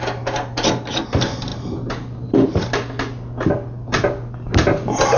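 Light metallic clicks and taps, irregular and a few each second, of a nut being fitted by hand onto the tiller's transmission pulley shaft. One sharper click comes about two and a half seconds in, over a faint low steady hum.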